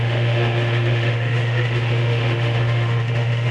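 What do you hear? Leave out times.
Electric motor of a Harbor Freight cement mixer running steadily with a strong, even hum as it turns a barrel trommel sifting compost.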